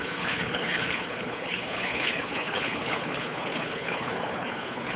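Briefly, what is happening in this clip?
Small piston engines of World War II liaison light planes running steadily as the planes fly past overhead, propellers turning.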